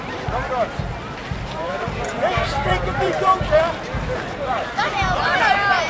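Crowd chatter: many voices talking over one another, some of them high-pitched, with soft low thuds underneath.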